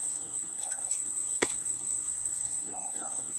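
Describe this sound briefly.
Creekside ambience: a steady high-pitched insect drone, birds chirping on and off, and a few sharp clicks from handling the rod and catch.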